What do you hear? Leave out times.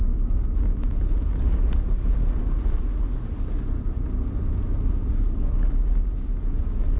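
Car driving on a snowy city street: a steady low rumble of engine and road noise.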